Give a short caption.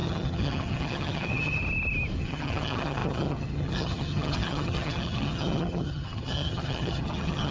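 Wind rushing over the microphone of a downhill mountain bike at speed, with rumbling tyres and the rattle and knocks of the bike over rough trail.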